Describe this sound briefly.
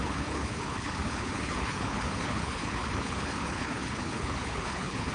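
WashTec SoftCare² Takt rollover car wash gantry at work: a steady, even machine noise.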